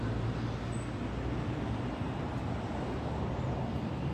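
Steady road traffic noise, a continuous rumble with a low drone and no distinct events.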